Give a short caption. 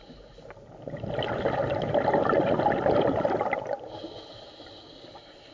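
A diver breathing underwater.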